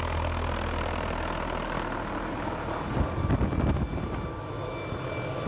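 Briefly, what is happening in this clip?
Small turbine helicopter flying in close and hovering low over the ground, a steady engine and rotor noise with a thin turbine whine.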